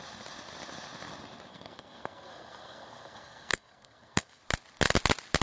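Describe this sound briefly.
Ground fountain firework spraying sparks with a steady hiss.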